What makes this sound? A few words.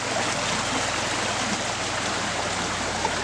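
stream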